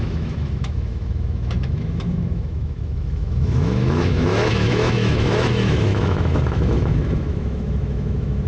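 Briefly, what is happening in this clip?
Off-road 4x4's engine revving up and falling back again and again as it claws up a muddy slope.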